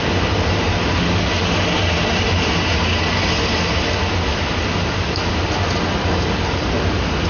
Kopli, Tallinn, Estonia - First snowflakes
I managed to capture first snowflakes hitting the metal roof. I accidentally noticed, it was snowing outside, so decided to try recording the snowflakes. I used Tascam DR-40 portable recorder (Capsules were set to X-Y stereo configuration) and cleaned my recording with Audacity native noise reduction plugin. Recording was done from my 4th floor window.